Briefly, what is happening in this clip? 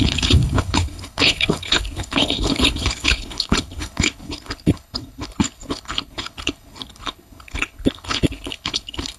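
Close-miked chewing of firm, springy braised abalone: a rapid run of wet clicks and squelches from the mouth.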